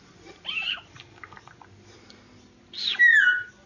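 Rainbow lorikeet giving two short pitched calls: a brief one about a second in, then a louder call that slides down in pitch near the end, with a few faint clicks between.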